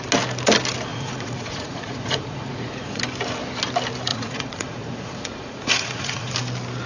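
A Casstrom No. 10 Swedish Forest Knife chopping into a thin green branch: a quick run of sharp chops, about three a second, that stops about half a second in. Only faint light ticks and rustling follow.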